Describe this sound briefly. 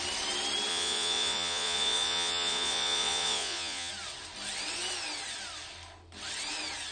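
Small cordless drill boring into a harp's wooden neck for a lever screw.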